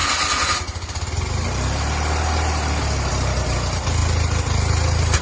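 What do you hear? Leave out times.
A Fiat 500R's small air-cooled two-cylinder engine (the Fiat 126 unit) is cranked and catches.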